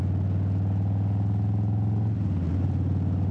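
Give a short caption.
Motorcycle engine running at road speed, heard from inside the rider's helmet with wind noise; the engine note shifts up and down a few times as the throttle and gears change.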